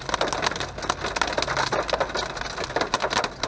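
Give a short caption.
Heavy rain drumming on a car's windshield and roof, heard from inside the cabin together with tyre noise on the wet road.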